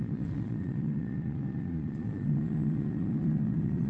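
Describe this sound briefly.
Cummins ISL diesel engine of a 2009 Nova Bus LFS, heard from inside the passenger cabin. Its note rises and falls in steps as the automatic transmission shifts while the bus pulls away and slows in traffic.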